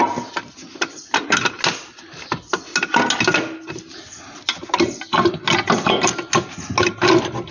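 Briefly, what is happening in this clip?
Cast aluminium intake manifold of a 1.9 MultiJet 16v diesel being worked loose and lifted out of the engine bay: irregular metallic knocks, clinks and scrapes against the surrounding parts, with a few short rings.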